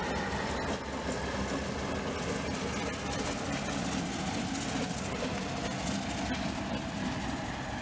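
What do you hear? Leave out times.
Diesel locomotive A-465 running light past at low speed, its engine droning steadily.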